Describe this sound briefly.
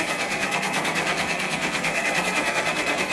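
Brother PR1055X ten-needle embroidery machine starting a design.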